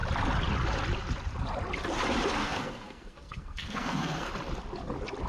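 Stand-up paddle strokes swishing and splashing through river water, coming as a few separate washes of splash, with wind rumbling on the microphone underneath.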